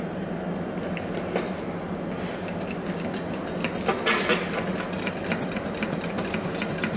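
Pistol-grip hand fluid pump being squeezed to draw up and pump gear oil, its trigger mechanism clicking in a quick run from about halfway, with some liquid sound.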